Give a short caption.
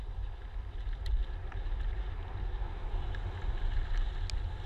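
Electric mountain bike riding fast down a dirt trail, heard from a camera on the rider: wind buffeting the microphone, tyres on dirt and the bike's parts rattling over bumps.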